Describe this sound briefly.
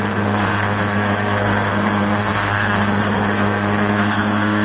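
Motorcycle engine running steadily at highway cruising speed under a constant hiss of wind noise.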